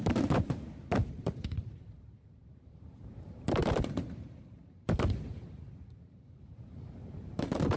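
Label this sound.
fireworks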